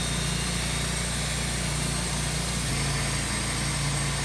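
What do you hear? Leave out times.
Wood-Mizer portable bandsaw mill running steadily, its engine at full speed while the band blade saws through an oak log, with a thin high whine over the engine.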